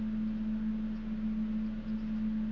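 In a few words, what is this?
hum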